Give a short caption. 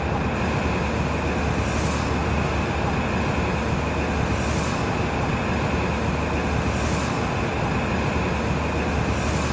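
Loud, steady rush of wind and sea over the low, constant hum of a ship's engines, heard from the deck of a patrol vessel.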